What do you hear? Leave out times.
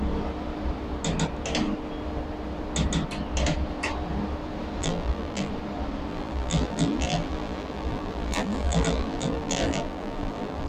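Steady machine hum and low rumble inside an overhead crane cab, with sharp clicks coming in irregular clusters of two to four.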